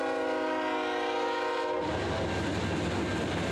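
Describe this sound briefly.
A CN freight train led by a GE ES44DC diesel locomotive approaches and sounds its multi-note air horn in several blasts, the first two long and the later ones shorter.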